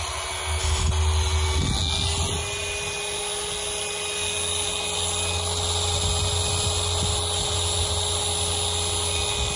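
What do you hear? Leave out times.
Rupes LHR12E random orbital polisher with a small 80 mm pad running steadily on car paint, a steady motor whine over a low rumble.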